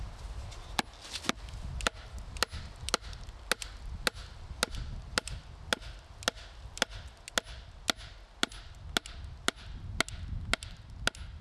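A dry wooden dowel being hammered down into a hole through a wooden slab tabletop: sharp wood-on-wood knocks, evenly paced at about two a second, starting about half a second in.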